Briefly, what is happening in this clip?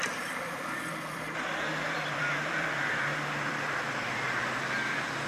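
Steady low hum of a diesel locomotive engine idling, with faint high chirps over it.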